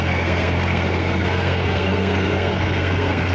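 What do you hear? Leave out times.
Ford tractor's diesel engine running steadily under way, an even low drone with no change in pitch.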